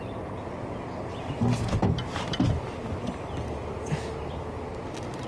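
Steady wash of water and wind around a small fishing boat. A few heavy knocks and bumps on the deck come about one and a half to two and a half seconds in, as someone moves across the boat to a rod with a fish on.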